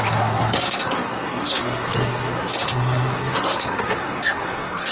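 Ratchet wrench being worked back and forth on bolts, a short burst of ratchet clicks on each back-swing about once a second, as the bolts are run down to seat before torquing.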